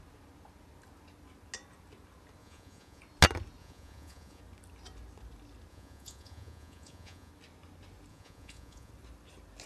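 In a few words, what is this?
chewing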